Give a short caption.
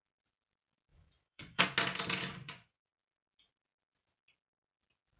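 K'nex plastic rods and connectors clicking and rattling as they are pressed together by hand.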